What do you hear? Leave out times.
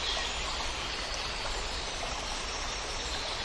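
Small cage birds, canaries and finches, chirping in quick high notes that come in three bouts over a steady background hiss.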